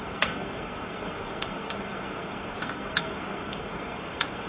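Light, irregular clicks of multimeter probe tips tapping against components and pads on a circuit board, about ten faint ticks over a low, steady background.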